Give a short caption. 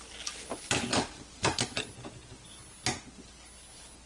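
Metal canning lid and screw band being set on a glass jar and twisted down: scattered light clicks and scrapes of metal on glass.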